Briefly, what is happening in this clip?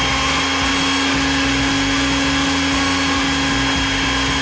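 Electric hand mixer running steadily at one speed, a loud, even motor whine, its beaters churning thick batter.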